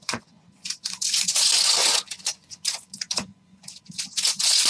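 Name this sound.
card pack wrapper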